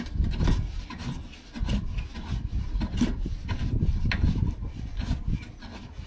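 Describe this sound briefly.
Rubbing and scraping handling noise with scattered small clicks as the wing screws holding a Trabant 601's radiator grille are turned out by hand.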